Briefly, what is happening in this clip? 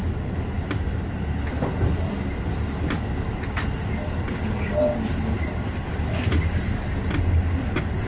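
Electric commuter train running along surface track, heard from inside the front car.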